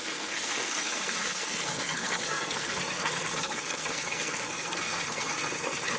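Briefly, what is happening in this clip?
Water from a hose pouring and splashing into a mortar tub partly filled with water.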